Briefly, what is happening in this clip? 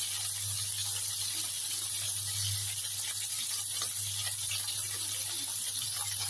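Chicken wings shallow-frying in hot oil in a skillet: a steady sizzling hiss with small pops and crackles scattered through it, over a steady low hum.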